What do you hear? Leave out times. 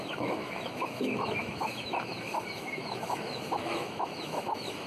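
Chickens clucking.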